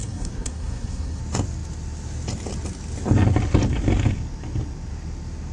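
Handling noise from a handheld phone camera: a few small clicks, then a short burst of rustling and knocking about three seconds in, over a steady low hum.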